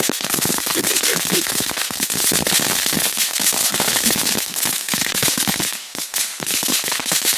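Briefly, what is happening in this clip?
Spark-throwing ground firework on pavement crackling.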